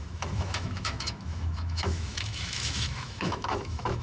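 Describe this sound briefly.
Irregular light metallic clinking, rattling and scraping from metal parts and tools being handled, with a few short bursts of scraping noise and a steady low hum underneath.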